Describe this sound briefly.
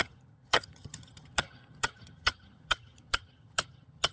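Kindling split by batoning.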